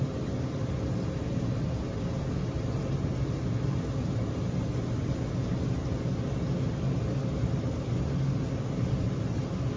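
A steady low machine hum with a faint hiss over it, unchanging in level.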